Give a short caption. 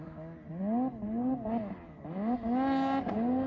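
Snowmobile engine revving hard in deep snow.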